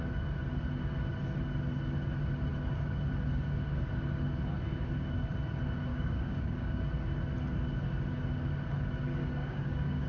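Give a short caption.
Cabin sound of a Boeing 737-700 taxiing, its CFM56 engines at idle giving a steady whine over a low rumble.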